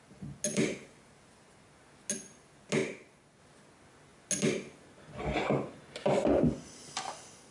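Mechanical digit counter of a Rotatape measuring wheel clicking as it is worked by hand, in pairs of sharp clicks about every two seconds, the counter advancing now that it has been repaired. About five and a half seconds in comes a louder clatter and a knock.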